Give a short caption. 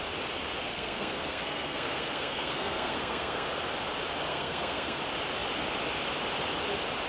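Steady hiss and wash of very shallow sea water running over sand at the water's edge.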